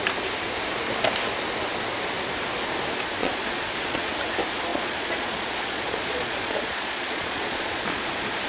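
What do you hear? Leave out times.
Steady rush of water from a large park fountain, its falling spray splashing into the basin.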